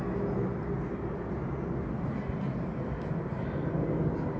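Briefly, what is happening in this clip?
Steady low rumble of distant engine noise in the open air, with a faint held hum in it.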